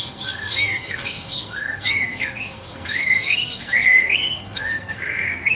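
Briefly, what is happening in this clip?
Small garden songbirds chirping and twittering.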